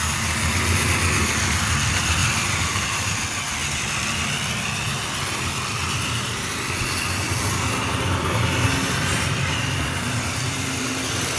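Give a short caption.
TT-scale model train running around the layout.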